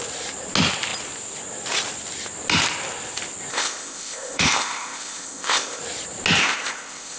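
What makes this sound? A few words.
axe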